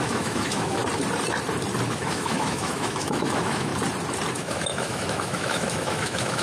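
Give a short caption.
Kitchen knife and utensils knocking now and then against a wooden cutting board and an earthenware cooking pot as diced onion is handled and added to the pot: a handful of short, sharp knocks over a steady background hiss.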